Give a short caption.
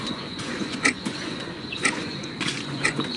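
Steady, high-pitched drone of insects.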